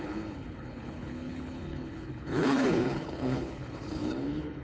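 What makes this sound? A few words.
ATV engine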